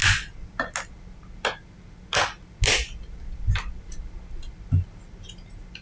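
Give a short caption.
Plastic clicks, snaps and short scrapes of a Samsung Galaxy M20's plastic back cover being handled and worked loose around its edge by hand.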